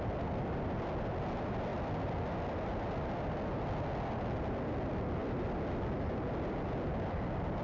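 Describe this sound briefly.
Loud, steady rush of wind and engine noise from a motorcycle underway on the road, with no distinct engine note standing out.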